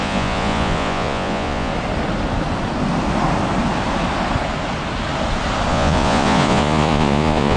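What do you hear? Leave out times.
Sea waves washing onto the beach, with wind buffeting the microphone.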